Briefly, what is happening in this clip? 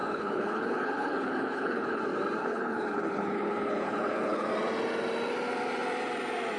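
A large radio-controlled model vehicle running steadily.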